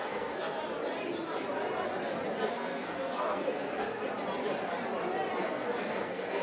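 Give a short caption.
Many people talking at once in a large hall, a loud, marketplace-like chatter of mourners crowding around the casket.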